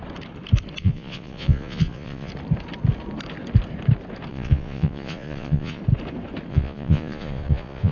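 A runner's footfalls on pavement, with the handheld camera jolting at each stride: a steady thud about three times a second over street and crowd noise.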